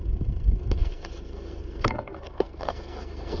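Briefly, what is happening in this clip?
The 2.0-litre Mercedes-Benz 123 engine of a homemade backhoe running steadily while the bucket digs soil.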